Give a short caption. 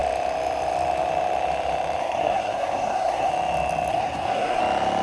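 Electric fillet knife running steadily with a high motor whine as it cuts fillets off a walleye.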